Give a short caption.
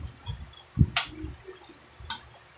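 Close-up eating sounds.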